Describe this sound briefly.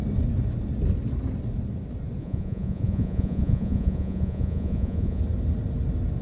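Scania DC09 five-cylinder diesel engine running with a steady, deep rumble.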